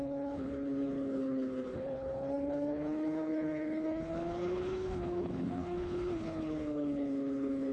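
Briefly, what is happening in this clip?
Yamaha R6's inline-four engine through a LeoVince full exhaust, heard onboard while riding. The engine note rises and falls with the throttle, with several abrupt pitch changes at gear shifts made with the quickshifter.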